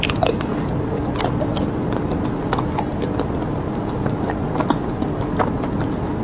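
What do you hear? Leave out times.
Close-miked biting and chewing of chocolate-coated ice cream bars: sharp cracks of the hard chocolate shell breaking.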